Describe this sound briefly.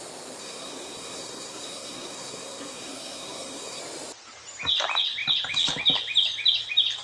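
Outdoor woodland ambience with a steady high insect drone.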